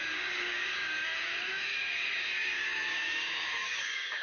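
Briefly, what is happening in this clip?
Makita cordless circular saw spinning up and making one long straight cut through a white-faced board, running steadily under load.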